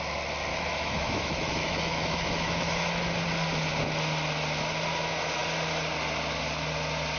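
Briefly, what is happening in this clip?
John Deere 8320R tractor's six-cylinder diesel engine running steadily under load as it pulls a slurry tanker and cultivator working slurry into the soil.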